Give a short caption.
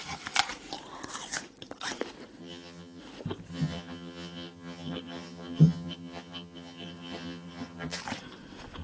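Bites into a crisp red apple, close to the microphone.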